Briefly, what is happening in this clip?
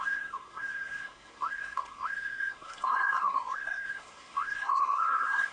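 Added background audio: a run of short, high whistled notes and warbling trills over a faint watery hiss.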